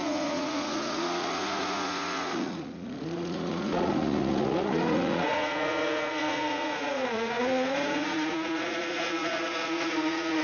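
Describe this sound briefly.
Modified riding lawn mower engine running hard at high revs while it drags a weight-transfer pulling sled, its pitch rising and sagging as it works against the load.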